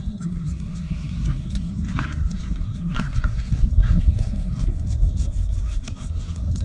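Fillet knife cutting into a mangrove snapper: faint scattered crunching and scraping as the blade works through the scales and along the bones, over a low steady rumble.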